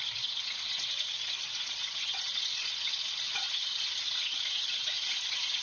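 Hot oil sizzling steadily in an aluminium cooking pot under chicken, potato pieces and ground spices as blended onion paste is poured in.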